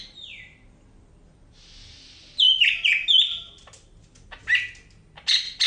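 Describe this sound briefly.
Caged cucak hijau kepala kuning (yellow-crowned 'cak ijo Medan' leafbird) singing in loud bursts of sharp, quick, mostly downward-sliding chirps and chattering notes, grouped in several clusters with short pauses between.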